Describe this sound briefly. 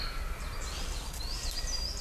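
Small birds chirping in short, sliding notes over a steady low outdoor rumble.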